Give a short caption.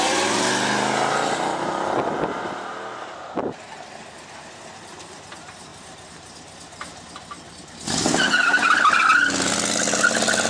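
American V8 car engines in several cut-together clips, pulling away and accelerating.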